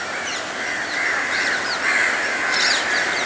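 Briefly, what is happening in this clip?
Crows cawing again and again, with brief high chirps from smaller birds in between.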